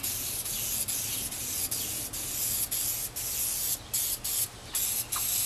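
Aerosol spray can hissing as a coat of Bulldog adhesion promoter is sprayed onto a plastic motorcycle fairing, a steady hiss broken by several short breaks in the second half as the nozzle is let go and pressed again.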